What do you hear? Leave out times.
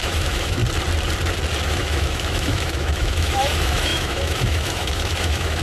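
Heavy rain on a car's windscreen and roof, heard from inside the cabin over the steady low rumble of the car driving on wet road.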